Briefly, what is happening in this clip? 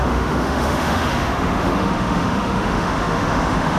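Road traffic on a busy street: cars and a van driving past, a steady rush of tyre and engine noise.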